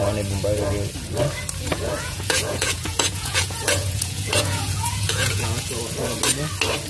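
A metal spoon stirring diced pork and chopped onion frying in a wok, with irregular clicks and scrapes of the spoon against the pan over a steady sizzle.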